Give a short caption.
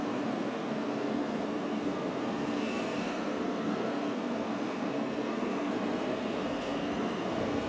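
New York City subway train heard from inside the moving car: the steady rumble and rattle of its wheels on the rails and its running gear.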